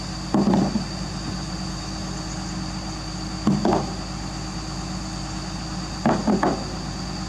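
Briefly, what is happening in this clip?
Doosan DX225LC crawler excavator's diesel engine running steadily.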